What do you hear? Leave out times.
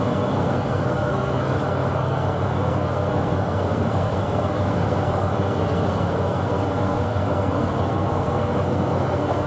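Diesel locomotive of the Seven Stars in Kyushu train idling at the platform with a steady low engine hum.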